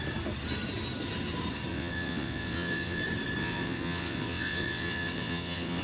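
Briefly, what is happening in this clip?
Loaded freight train of tank cars rolling past on a curve, its wheel flanges squealing on the rail in several high, shifting tones over a steady low rumble of wheels on track.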